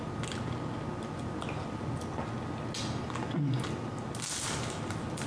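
A chicken and vegetable egg roll bitten into and chewed close to the microphone: a crunching bite a little past halfway, with soft mouth clicks around it.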